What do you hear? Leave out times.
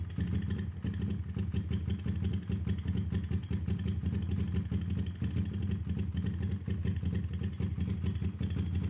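A Suzuki motorcycle engine running steadily through an aftermarket exhaust, freshly brought back to life after a rebuild.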